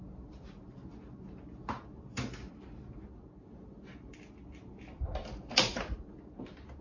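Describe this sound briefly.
Handling noises as a laptop is set down on a desk and its charger cable and plug are handled and plugged into a wall socket: a scatter of light knocks and clicks.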